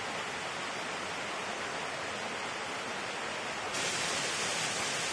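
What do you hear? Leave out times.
Mountain streams tumbling over rocks and a waterfall pouring: a steady rush of water.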